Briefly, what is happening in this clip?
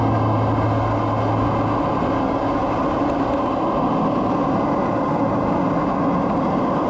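Steady jet engine and airflow noise heard inside the cockpit of a CT-114 Tutor jet trainer in cruise, from its single turbojet and the air rushing over the canopy.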